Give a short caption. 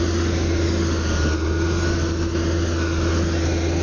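Heavy construction machine's diesel engine running at a steady speed: a constant low hum with an even tone above it.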